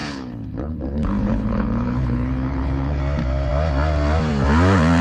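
Dirt bike engine running close by. Its pitch drops away in the first second, then it rises and falls with the throttle.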